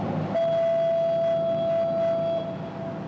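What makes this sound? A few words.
boat engine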